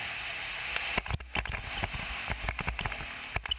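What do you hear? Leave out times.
Dirt bike being ridden over a rough track, its engine running under heavy wind buffeting on the camera microphone, with many irregular knocks and thumps.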